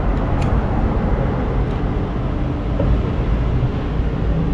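Steady rumble of city street traffic heard from a moving bicycle, with a sharp click about half a second in.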